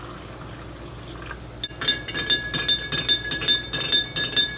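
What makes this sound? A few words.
water pouring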